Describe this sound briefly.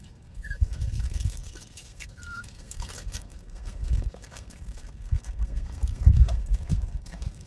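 Miniature pinscher puppies giving a few short, high whines or yips now and then.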